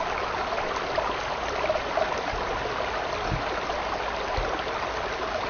Soundscapes > Nature
Bachlauf Sound 3
Ein Bachlauf in Mecklemburgvorpommern Deutschland. Aufgenommen mit Tascam. A stream in Mecklenburg-Western Pomerania, Germany. Recorded with Tascam.
river, water, flowing, stream, flow